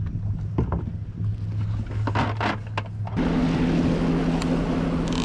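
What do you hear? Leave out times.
Boat's outboard engine idling with a low hum and a few sharp clicks.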